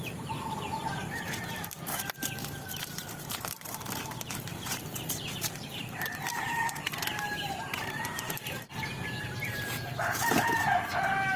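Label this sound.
rooster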